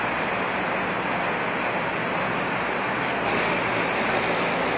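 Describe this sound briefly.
Highway traffic: a steady rush of tyres and engines from cars passing at speed on a toll road.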